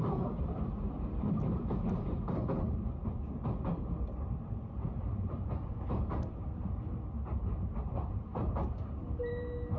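Odakyu Romancecar express train running, heard from inside the carriage: a steady low rumble with the wheels clicking over rail joints now and then. Near the end an onboard chime starts, the signal before the arrival announcement.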